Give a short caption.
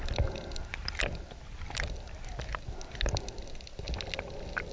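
Water sloshing and gurgling around a camera at and just below the sea surface, muffled.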